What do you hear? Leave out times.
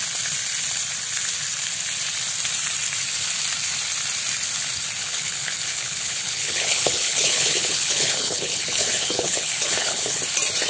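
Potato chunks frying in hot oil in a dark iron kadai.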